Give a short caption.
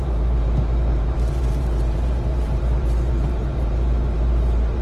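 Steady low hum, with a few faint light ticks.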